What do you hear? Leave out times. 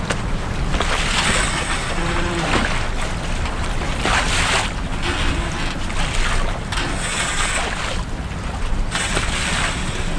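Wind and water noise around the boat.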